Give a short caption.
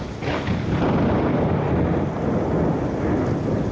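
Storm wind gusting hard over heavy rain, buffeting the phone's microphone in a loud, low rumble that rises and falls with the gusts.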